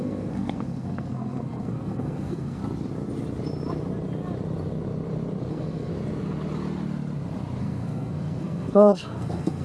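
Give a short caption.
Engine of a nearby motor vehicle running steadily at low speed.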